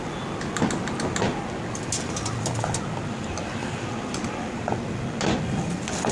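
Hot oil sizzling in a wok as gram-flour fritters fry, with a wire spider strainer clinking and scraping against the metal several times; the sharpest clinks come near the end as the fritters are tipped into a steel colander.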